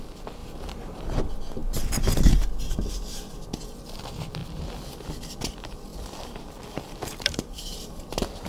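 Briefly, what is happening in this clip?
Hands crushing and squeezing chunks of dyed gym chalk: irregular crunching and crumbling, with a few louder crunches.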